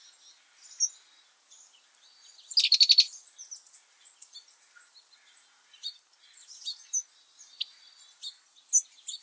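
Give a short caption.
Wild songbirds singing and chirping, with several fast trilled phrases spread through, some ending in a falling note.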